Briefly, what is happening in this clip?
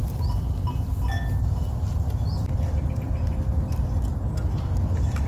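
Bells on a grazing flock of sheep clinking and tinkling on and off, with a couple of sharp clicks, over a steady low rumble.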